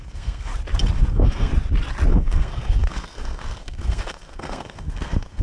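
Crampon footsteps crunching in snow, coming unevenly about once a second, with wind buffeting the microphone in a low rumble.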